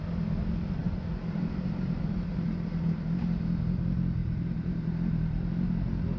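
Motorcycle engine running at a steady, low road speed: a constant low drone with rumble underneath.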